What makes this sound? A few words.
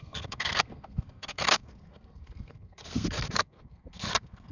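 carpentry work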